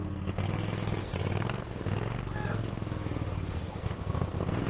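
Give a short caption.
Lifted Wheel Horse mud mower's engine revving up and down over and over as the tractor churns through deep mud and water.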